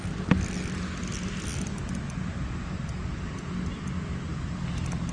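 A steady low engine hum, with one sharp click about half a second in.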